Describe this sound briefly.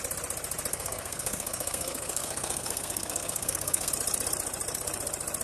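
Mahindra 275 DI TU XP Plus tractor's three-cylinder diesel engine running steadily under load, pulling a cultivator through the soil.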